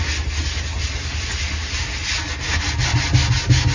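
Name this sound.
scouring pad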